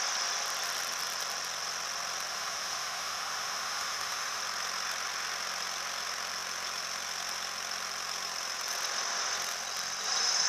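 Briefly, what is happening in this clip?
Class 175 diesel multiple unit standing at the platform with its engines idling: a steady hiss under a high-pitched whine.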